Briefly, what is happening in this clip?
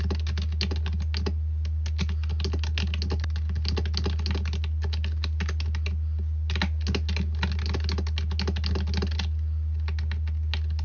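Fast, continuous typing on the pink MageGee GT698 keyboard.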